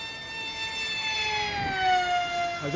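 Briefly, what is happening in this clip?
High-pitched whine of a FunJet RC plane's 2600KV brushless motor and 6.5×5.5 propeller in flight.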